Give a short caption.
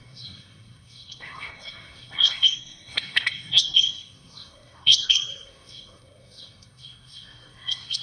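Rain quail and common quail calling.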